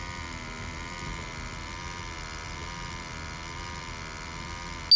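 Ventis MX4 gas monitor's built-in sampling pump running with a steady faint hum during its zero. Near the end the monitor gives a loud high-pitched beep as the zero completes.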